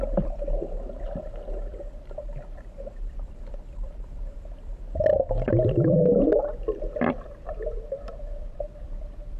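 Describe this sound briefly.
Underwater gurgling and bubbling heard through a submerged camera in a river, over a steady faint hum.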